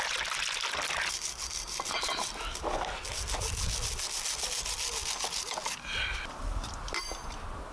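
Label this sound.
aerosol spray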